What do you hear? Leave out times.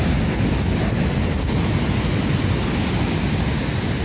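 Beach ambience: a steady roar of wind buffeting the microphone over the wash of ocean surf.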